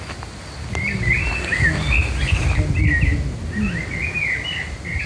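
A songbird singing quick, warbling chirpy phrases that begin about a second in, over a low rumble on the microphone.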